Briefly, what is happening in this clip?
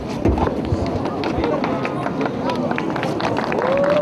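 Live sound of police officers storming a stopped car: many sharp clicks and knocks.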